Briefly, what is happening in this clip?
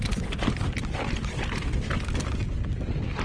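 Specialized mountain bike riding down a rocky dirt trail: wind buffeting the microphone, tyres crunching over dirt and stones, and the bike rattling and clicking over bumps.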